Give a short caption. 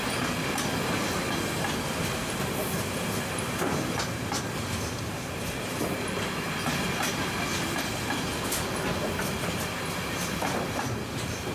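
Intermodal freight train of pocket wagons loaded with semi-trailers rolling steadily past, its wheels clattering on the rails with scattered clicks over a continuous rumble.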